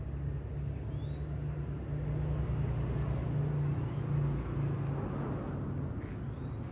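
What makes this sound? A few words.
road traffic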